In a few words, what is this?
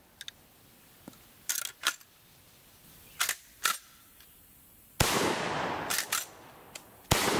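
shotgun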